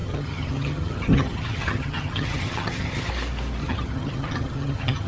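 A person chewing a mouthful of spicy sushi roll close to the microphone: many small wet mouth clicks and smacks, with a short low sound about a second in.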